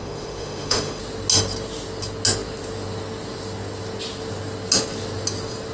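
Metal kitchen tongs clicking against a stainless steel pot and against each other as they lift a cooked stuffed vine leaf roll: about six light, sharp metallic clicks, the loudest near one and a half seconds in.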